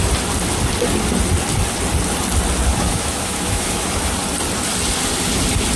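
Chopped tomatoes and onions with ginger-garlic paste sizzling steadily in hot oil in a kadai while the tomatoes soften.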